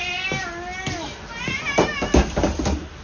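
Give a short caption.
Several house cats meowing repeatedly, calling for their breakfast.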